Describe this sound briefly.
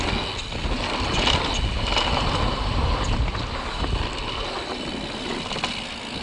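Mountain bike descending a dirt trail: wind buffeting the microphone with a low rumble, tyres rolling over dirt, and frequent knocks and rattles from the bike over bumps.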